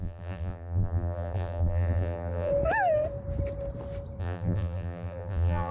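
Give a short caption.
Footsteps and the rustle and knocks of a phone carried against fleece clothing, with a faint steady tone through most of it and short high child's calls.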